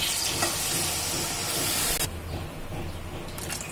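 Water poured from a steel tumbler into a hot kadai of fried masala and mutton, hissing and sizzling as it hits the hot pan. The hiss cuts off a little over two seconds in, leaving a quieter pour.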